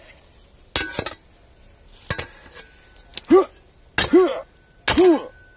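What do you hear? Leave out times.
A steel spade digging and levering against a buried metal safe.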